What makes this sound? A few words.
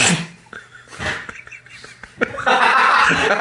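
laughter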